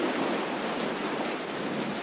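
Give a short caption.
Heavy rain pouring down.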